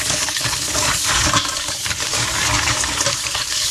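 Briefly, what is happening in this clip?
Freshly gathered clams being washed by hand in a basin of water, with the water sloshing and the shells clattering and scraping against each other.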